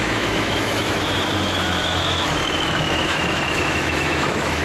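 Diesel tractor engines of several tractors running together under load, hauling a heavily loaded sugarcane trolley, with a steady low engine note. A faint high whine rises over it for a second or two around the middle.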